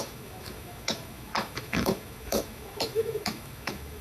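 Homemade slime being pressed and poked with a finger, trapped air popping out in an irregular run of about ten sharp clicks and pops.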